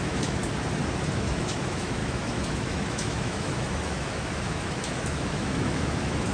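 Heavy driving rain falling steadily, a dense unbroken hiss, with a few sharper drops ticking close by now and then.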